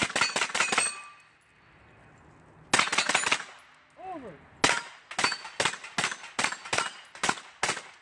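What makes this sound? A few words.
gunfire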